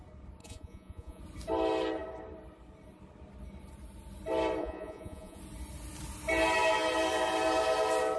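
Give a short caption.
Norfolk Southern diesel freight locomotive sounding its air horn as it approaches, a chord of several tones in a series of blasts: two long, three short.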